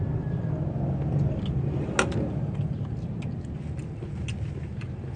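Eating at a table: a few light clicks of a spoon on a plate and a plastic cup being picked up, with one sharper click about one and a half seconds in, over a low steady rumble.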